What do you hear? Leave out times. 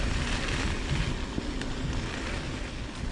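Trek Fuel EX 7 full-suspension mountain bike riding a dirt and sand trail: tyres rolling, with the bike rattling and a few sharp clicks, and wind buffeting the action-camera microphone.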